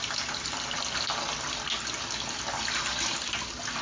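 Kitchen faucet running steadily into a stainless steel sink, the water splashing as a head of hair is rinsed under the stream.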